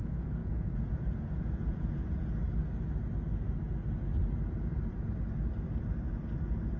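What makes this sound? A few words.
waterfall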